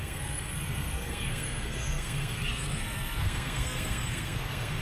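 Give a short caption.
Street traffic noise with a steady low rumble.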